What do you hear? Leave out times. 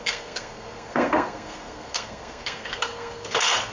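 Clicks and knocks of tools being handled.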